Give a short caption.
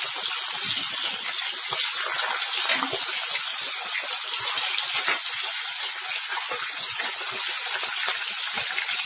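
Chicken pieces deep-frying in hot oil in a kadhai: a steady sizzle with dense crackling.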